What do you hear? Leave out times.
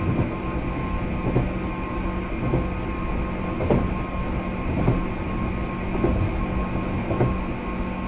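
JR 105 series electric train running at a steady speed, heard inside the car: the MT55A traction motors give a steady high-pitched whine over the rumble of the wheels and frequent clacks from the rail joints.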